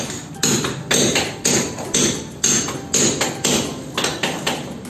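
Hammer tapping a ceramic wall tile to bed it into fresh mortar: a steady run of sharp knocks, about two a second.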